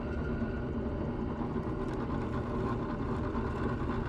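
Drill press motor running steadily, a constant machine hum while the wooden blank is indexed and drilled.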